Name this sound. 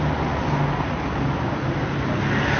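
traffic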